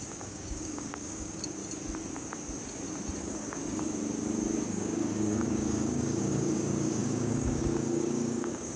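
Steady, high-pitched drone of an insect chorus, with a few faint, brief ticks. About halfway through, a louder low hum rises in, holds, and drops away just before the end.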